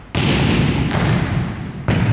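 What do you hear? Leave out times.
A volleyball being struck back and forth: a run of sharp smacks.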